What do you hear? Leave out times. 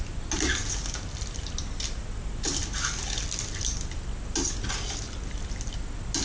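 A spatula stirring dry penne and fusilli through curry sauce in a stainless steel pan: irregular scraping and rattling of pasta against the pan.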